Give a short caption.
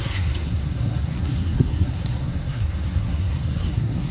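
Outdoor ambience.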